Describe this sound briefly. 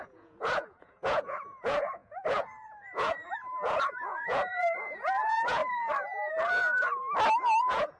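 A team of harnessed sled dogs barking and yipping excitedly at a race start, with rapid, overlapping sharp barks throughout.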